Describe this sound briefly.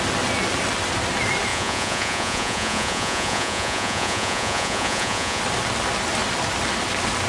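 Rain falling steadily: an even hiss of drops that does not let up.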